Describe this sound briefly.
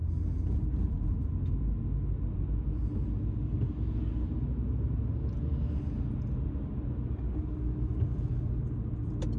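Car driving on a wet road, heard from inside the cabin: steady engine and tyre rumble, with scattered faint ticks.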